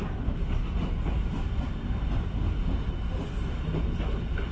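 Sangi Railway passenger train running, heard from on board: a steady low rumble of wheels on rails, with occasional clacks over rail joints.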